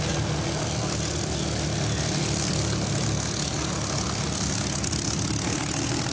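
Several Spitfires' piston engines running steadily at low power as the fighters taxi, propellers turning.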